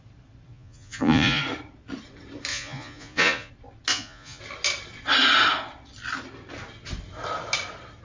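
A woman's heavy breathing: a few long breaths out, interrupted by short clicks and knocks from a plastic water bottle's lid being closed and handled, with one sharp click midway the loudest sound.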